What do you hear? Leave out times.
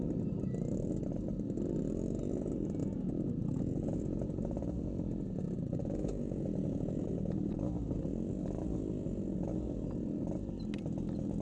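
Two-stroke motorcycle engines running on a rough dirt trail, the engine note rising and falling with the throttle, with scattered knocks and clatter from the bike over the bumps.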